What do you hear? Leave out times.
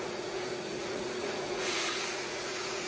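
High-velocity dog grooming dryer blowing air through its hose onto a thick coat. It makes a steady rush of air over a constant motor hum, swelling briefly a few times.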